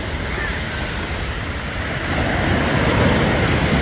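Sea waves washing on the shore, with wind rumbling on the microphone; it grows louder a little past halfway.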